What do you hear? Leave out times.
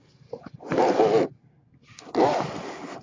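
Card-box packaging being handled and torn open: several short rustling, ripping bursts.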